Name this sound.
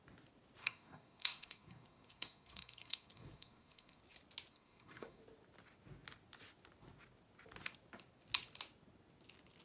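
clicks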